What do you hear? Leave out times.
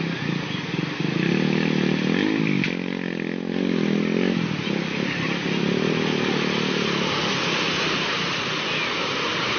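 Rushing floodwater from a surging muddy wave.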